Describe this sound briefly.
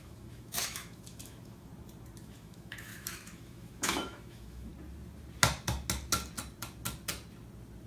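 Wire whisk clinking against a glass mixing bowl in two quick runs of strokes, with a few single knocks between as eggs are cracked on the bowl for the cake batter.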